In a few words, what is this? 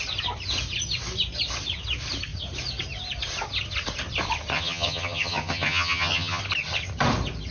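broom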